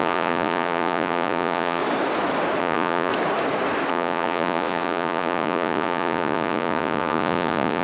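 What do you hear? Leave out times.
Steady rush of river water flowing over shallow rocks.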